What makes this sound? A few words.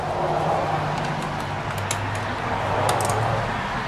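ratchet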